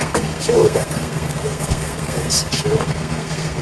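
A steady low hum throughout, with a few sharp clicks and knocks, one near the start and another about two seconds in, from handling close to the microphone, and a brief mumbled voice about a second in.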